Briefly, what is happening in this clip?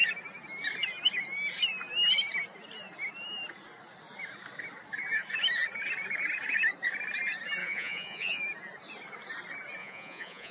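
A mixed flock of shorebirds calling.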